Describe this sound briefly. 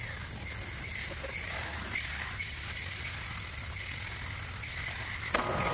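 Water spraying from a garden hose nozzle into an air-conditioner condenser unit to rinse its coil, over a steady mechanical hum.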